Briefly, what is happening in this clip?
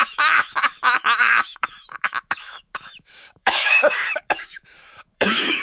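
A woman coughing and making short throaty noises.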